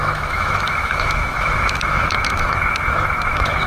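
A fishing boat's engine running steadily, under wind and rough-sea noise, with scattered small sharp clicks throughout.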